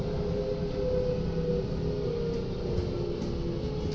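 Inside a Kawasaki–Nippon Sharyo C751B metro car slowing into a station: steady wheel and track rumble with a motor whine that steps down in pitch as the train brakes.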